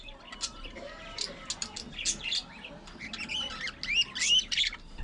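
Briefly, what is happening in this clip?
A flock of budgerigars chattering.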